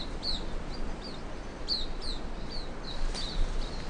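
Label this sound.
bird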